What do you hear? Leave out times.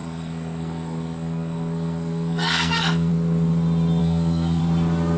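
A propeller aircraft passes overhead.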